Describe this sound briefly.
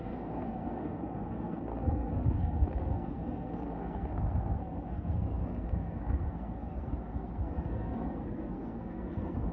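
Helicopter running overhead, a steady rumble with an uneven low throb from the rotor.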